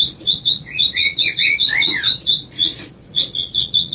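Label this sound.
indigobird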